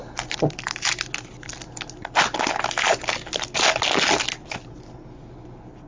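Crinkling and tearing of a trading-card pack wrapper as the pack is ripped open and the cards pulled out, in a run of crackly rustles that stops about four and a half seconds in.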